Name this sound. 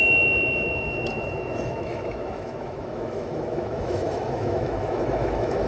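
bicycle bell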